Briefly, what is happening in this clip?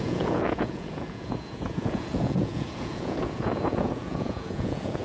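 Wind rushing over the microphone of a Honda scooter riding through traffic, with the scooter's small engine and the surrounding traffic running underneath; the wind swells louder a couple of times.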